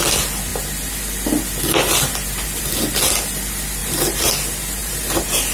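Kitchen knife slicing a crisp sweet bell pepper into small sticks on a wooden cutting board. Each stroke gives a short crunch and tap of the blade on the board, about once a second, irregularly spaced.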